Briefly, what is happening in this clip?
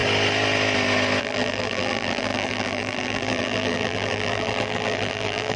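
Honda four-stroke brush cutter engine running steadily under load, driving a weeder attachment whose tines churn through the soil.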